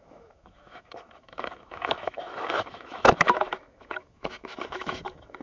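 Close rustling, crinkling and scraping with sharp clicks, typical of the camera being handled right at the microphone. It starts faint, gets busier about half a second in, and has its sharpest clicks near the middle and just before the end.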